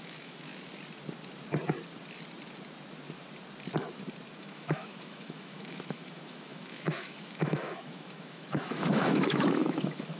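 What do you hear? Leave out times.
Irregular sharp knocks and taps, about nine in all and some in quick pairs.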